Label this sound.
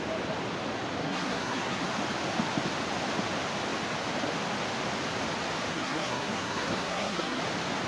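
floodwater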